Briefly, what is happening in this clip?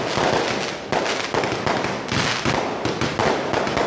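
Aerial fireworks going off in rapid succession: a dense stream of bangs and crackling bursts.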